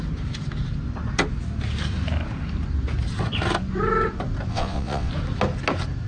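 Hard plastic clicks and knocks as a clear plastic dome lid is fitted onto a black plastic seedling tray, ending in two sharp clicks as it is pressed down. A short pitched sound about three and a half seconds in, over a steady low background rumble.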